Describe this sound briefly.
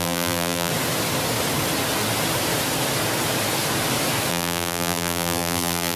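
A waterfall about 8 to 10 metres high pouring into a rock-walled plunge pool: a steady, even rush of falling water.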